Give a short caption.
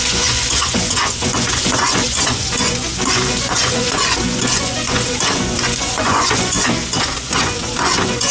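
Canned corned beef with egg frying and sizzling in a pan, stirred with a utensil that scrapes and clinks against the pan in rapid repeated strokes.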